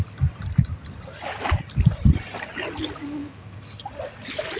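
Wooden paddles dipping and splashing in shallow water as a small outrigger boat is paddled away from the shore, with irregular low thumps throughout.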